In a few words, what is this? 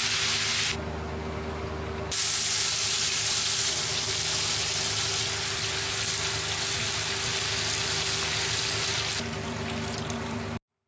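frying food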